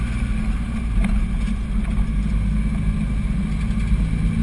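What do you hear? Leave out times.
Car engine droning steadily under load, heard from inside the cabin as the car climbs a steep mountain road, with a few sharp knocks along the way.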